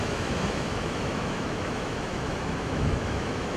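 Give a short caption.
Heavy sea surf breaking against a rocky shore and sea wall: a continuous wash of white water that swells louder now and then as bigger waves hit.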